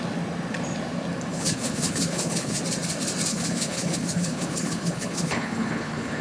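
A shaker of dried parsley being shaken over a dish: a fast, even rattling of about seven light taps a second, starting a little under one and a half seconds in and lasting about four seconds, over a faint steady hum.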